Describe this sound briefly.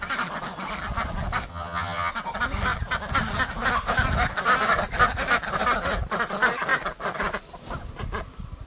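A flock of domestic ducks quacking and chattering.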